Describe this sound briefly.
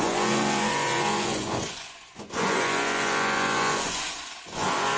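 Corded SDS rotary hammer chiselling brick masonry.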